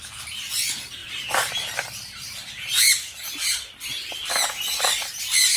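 Small aviary parrots chattering with high-pitched chirps and squawks, a louder burst of calls every second or two. Under them, a soft patter of soaked seeds being scooped by hand.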